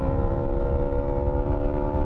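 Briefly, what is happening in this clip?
Motorcycle engine running while riding in traffic, its pitch slowly sinking and rising with a few sudden jumps as the throttle and speed change, over a steady rush of wind and road noise.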